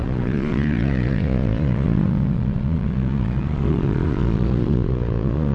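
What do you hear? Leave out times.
Busy city street traffic: cars and a heavy truck passing close, their engines rumbling louder as they go by, with car horns tooting.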